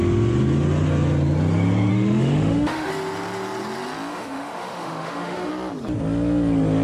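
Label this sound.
car engine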